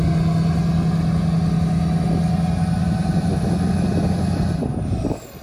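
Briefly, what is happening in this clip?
Pickup's turbo-diesel engine held at full throttle under heavy load, building boost, a steady drone with a high turbo whistle.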